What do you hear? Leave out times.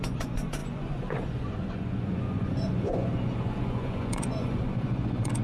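Workshop sounds at a bench vise: a quick run of sharp metal clicks and a few single knocks as shock absorber parts are handled, over a steady low traffic hum.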